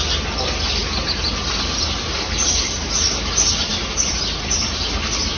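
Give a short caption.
Small birds chirping in street trees.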